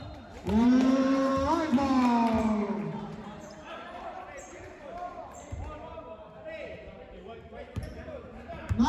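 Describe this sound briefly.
A basketball bouncing on a hardwood gym floor, with voices shouting and calling out, echoing in a large hall.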